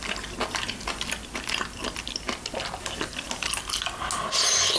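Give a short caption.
Close-miked wet eating sounds of a person eating clams from clam noodle soup.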